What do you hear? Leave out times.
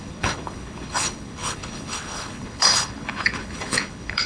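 Hand gouge cutting into a plywood woodcut block: irregular short scraping strokes and small clicks as wood chips are lifted.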